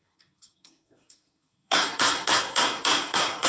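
A hammer striking in a quick, even run of about eight blows, about four a second, starting about halfway through, each blow sharp with a short ring, as the satellite dish wall bracket is fixed to the wall.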